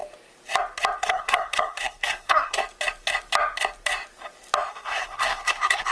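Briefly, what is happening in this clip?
Kitchen knife cutting garlic cloves on a wooden cutting board.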